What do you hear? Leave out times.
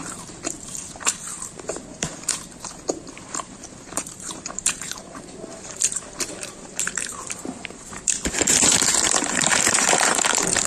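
Soft, wet clicks of chewing a sugar-coated red candy.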